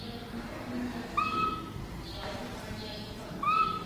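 Whiteboard marker squeaking twice on the board as lines are drawn, each squeak short and high with a quick upward slide, with soft scratching of the marker strokes between them.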